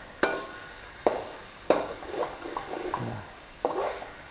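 Metal spatula stirring a spice paste in an aluminium wok, scraping and knocking against the pan about four times, over a light sizzle of the paste frying in oil.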